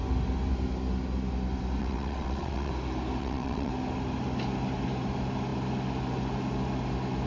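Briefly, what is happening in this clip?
JCB 16C-1 mini excavator's diesel engine running steadily while the hydraulics work the boom, arm and slew, with a steady whine over the engine for much of the time. A few sharp clanks from the machine stand out.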